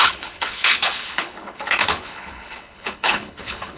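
A handful of sharp knocks and clacks as the panels of a homemade breakaway soap mold and metal lag bolts are handled and set against a stainless steel table, with quieter rubbing between them.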